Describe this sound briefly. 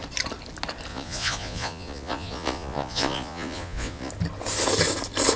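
Close-miked chewing, biting and crunching of spicy chicken feet and fried food.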